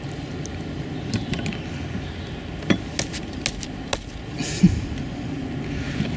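Four sharp clicks about half a second apart, then a duller thump about a second later, over a low steady rumble.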